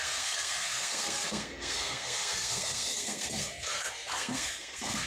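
Cardboard carton sliding up and off a subwoofer packed in styrofoam and plastic: a steady rubbing, scraping hiss in two long pulls, followed by a few light knocks near the end.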